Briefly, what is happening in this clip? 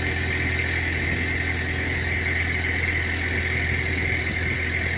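Long-tail boat engine running steadily at cruising speed, a constant unbroken drone.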